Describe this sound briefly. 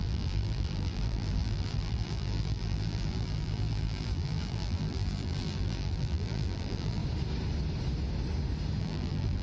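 Freight train of open steel coal wagons running past close by at speed.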